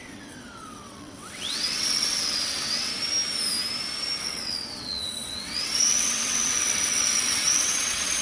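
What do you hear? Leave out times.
High-speed dental handpiece whining as its bur cuts the occlusal surface of an artificial practice tooth, its pitch sagging under cutting load.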